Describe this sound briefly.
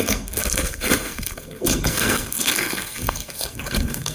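Orange glitter slime with foam beads being squeezed and kneaded by hand. It gives dense, irregular crackling and squishing in uneven clusters as it is pressed and folded.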